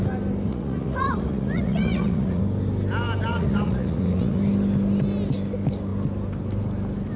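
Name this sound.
children shouting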